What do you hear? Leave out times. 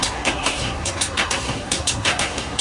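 Metal ladle and spatula scraping and clanking against a large iron wok as egg rice is stirred and tossed.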